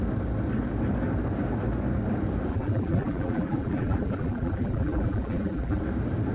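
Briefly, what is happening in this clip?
Steady running noise inside the cab of a ČD class 363 electric locomotive travelling at speed: a dense rumble of wheels on rail and running gear, with faint steady tones through it.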